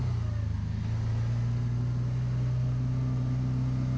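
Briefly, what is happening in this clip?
Kawasaki Teryx4 side-by-side's V-twin engine running steadily at trail speed, heard from inside the cab.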